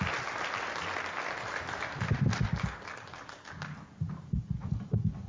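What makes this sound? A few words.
applause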